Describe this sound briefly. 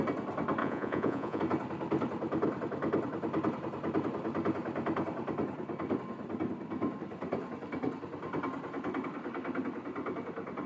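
A small motor or engine running steadily with a fast, even chatter.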